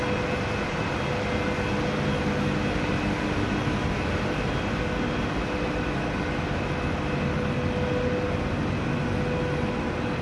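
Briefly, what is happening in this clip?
Steady drone of heavy industrial machinery: a continuous rumble with several steady hum tones layered over it.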